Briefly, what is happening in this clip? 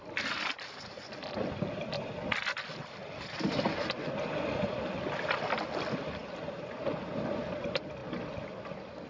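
Canoe moving down a creek: paddle strokes and splashing water.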